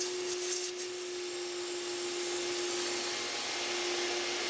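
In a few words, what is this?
vacuum cleaner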